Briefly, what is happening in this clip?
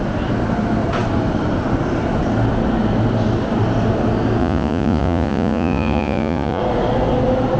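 Steady hum and din of a busy railway station, with a Keihin-Tōhoku Line E233-series electric commuter train running along the platform below.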